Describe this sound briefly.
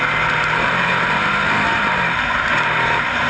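Dirt modified race car's V8 engine heard through an in-car camera, running steadily loud with its pitch rising and falling as the throttle is worked.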